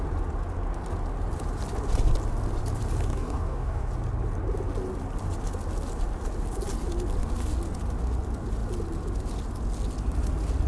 Tallinn, Baltijaam pigeons feeding - Tallinn, Baltijaam pigeons feeding (recorded w/ kessu karu)
hidden sounds, pigeon footfalls and cooing while feeding on potato pirukas at Tallinn's main train station.